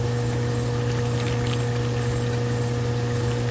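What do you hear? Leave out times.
Water splashing and pouring as a Dolphin robotic pool cleaner breaks the surface at the pool's waterline.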